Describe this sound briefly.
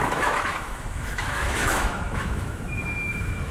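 Corrugated steel roof sheet scraping, sliding and flexing over the laid roof panels as it is swung into place.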